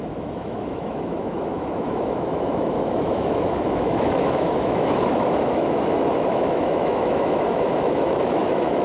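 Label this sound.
subway train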